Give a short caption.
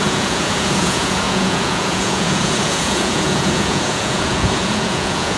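Steady rushing hiss of a steam locomotive drifting in towards the platform, with a faint low hum underneath.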